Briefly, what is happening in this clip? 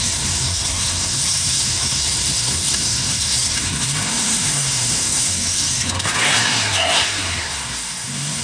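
The 1997 Pontiac Grand Prix GTP's supercharged 3800 V6, built with an aggressive XP camshaft, idling steadily with a cam lope.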